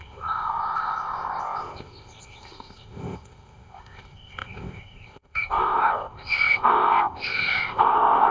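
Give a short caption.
Cattle mooing.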